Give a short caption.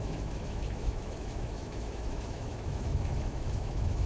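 Steady rain falling in a storm, pattering on surfaces, with a low rumble underneath that comes and goes.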